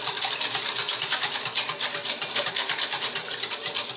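Wire whisk beating liquid gelatin in a glass bowl, the tines clicking and scraping against the glass in a fast, even rhythm of about eight strokes a second.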